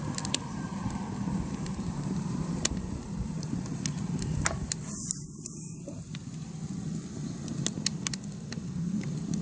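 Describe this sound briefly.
Wood fire burning in a makeshift metal stove under a pan.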